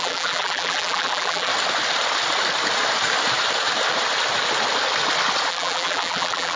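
A mass of tilapia splashing and thrashing at the pond surface as they feed on scattered pellets, making a continuous churning, spattering water noise.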